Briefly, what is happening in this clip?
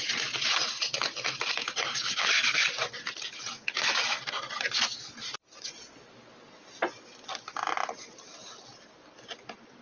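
Hands shuffling and handling stacks of paper bookmark cards and translucent cut-out frames: crisp papery rustles, flicks and light taps of card edges.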